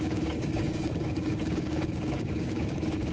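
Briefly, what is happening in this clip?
Engine of a motorized outrigger fishing boat running steadily at one speed, loud and close.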